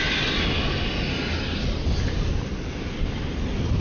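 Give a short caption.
Wind buffeting the microphone: a steady, uneven rushing rumble.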